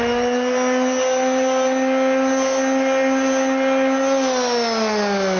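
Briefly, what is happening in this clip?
A handheld electric power tool's motor running at a steady whine.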